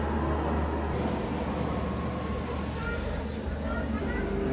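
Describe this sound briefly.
Outdoor harbour ambience.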